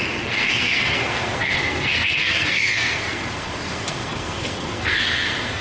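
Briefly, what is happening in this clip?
Harsh, raspy screams of a wild animal in the dark, which the recordist takes for a fisher: three or four screams close together, a pause.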